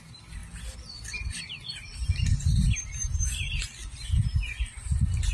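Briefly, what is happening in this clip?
Small birds chirping in short, scattered calls over faint outdoor background noise.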